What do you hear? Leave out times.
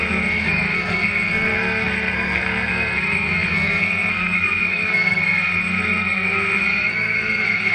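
DJI Phantom 1 quadcopter's electric motors and propellers whining steadily, heard up close from the camera mounted on the drone.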